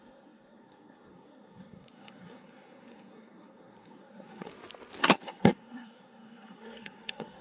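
A colony of Sicilian black honeybees buzzing steadily on a comb frame lifted from the hive, an even hum. A couple of sharp knocks a little past halfway.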